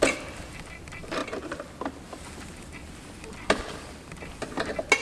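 Scattered clicks and light metal knocks as a dB killer baffle is worked out of a motorcycle's stock exhaust silencer, with a sharper ringing clink near the end.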